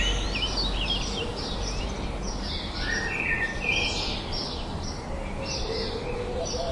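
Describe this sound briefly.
A flock of house sparrows chirping, many short chirps overlapping in a busy chatter.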